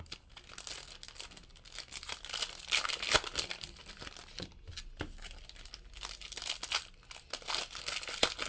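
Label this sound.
plastic wrapper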